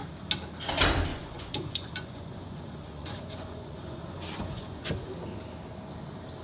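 Scattered light clicks and knocks from things being handled, with one brief louder scrape about a second in, over a steady low hum.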